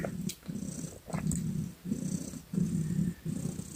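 A calico cat purring close by, the low purr swelling and fading with each breath in short, even pulses.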